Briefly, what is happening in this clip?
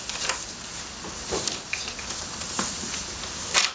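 A sheet of cardboard being handled, with rustles, scrapes and scattered light knocks and clicks.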